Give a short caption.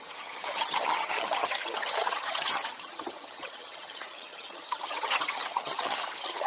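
An inflatable boat being rowed through still water.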